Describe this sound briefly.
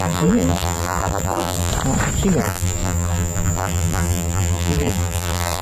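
Footsteps crunching over dry leaf litter, twigs and gravel on a forest floor, in a slow, uneven walk.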